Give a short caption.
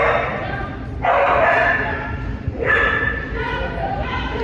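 A dog yipping and barking, about seven loud, high-pitched yips at uneven intervals, some close together in pairs.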